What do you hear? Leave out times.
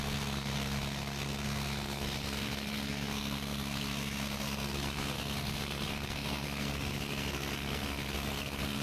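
Swaraj 855 tractor's diesel engine running flat out under heavy load in a tug-of-war pull, a steady labouring note.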